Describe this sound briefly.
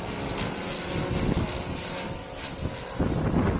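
Propeller aircraft piston engines droning, laid on as a substitute soundtrack rather than the model's own motors.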